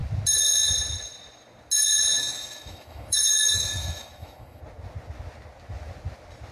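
Altar bell rung three times, about a second and a half apart, each ring high and fading over about a second. It marks the elevation of the chalice after the consecration of the wine.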